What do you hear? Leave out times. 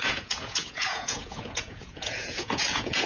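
Close-up eating sounds: crunchy bites into a raw green bell pepper stuffed with meat, with wet chewing and light clicks of chopsticks.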